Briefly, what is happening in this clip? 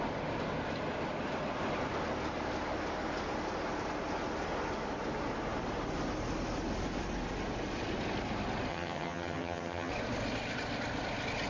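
Diesel locomotives, Class 47 type, passing close at speed: the engines run loudly and the wheels clatter over the rails, steady throughout.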